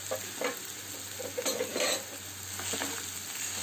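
Onion and spice masala sizzling in oil in a non-stick frying pan while a wooden slotted spatula stirs and mashes in boiled potato. A few scraping strokes stand out over the steady sizzle, the loudest about halfway through.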